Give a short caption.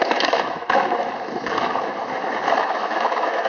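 Skateboard wheels rolling over concrete and paving with a steady grinding rumble, broken by sharp clacks of the board popping and landing on flatground tricks. The sound breaks off briefly a few times.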